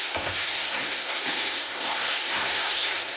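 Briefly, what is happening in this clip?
Chopped tomatoes sizzling in a small stainless-steel saucepan on a gas stove while being stirred with a wooden spoon.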